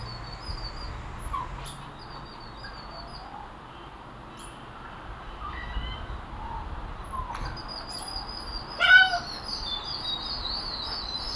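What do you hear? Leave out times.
Rufous treepie calling among other birdsong: high twittering and scattered short notes.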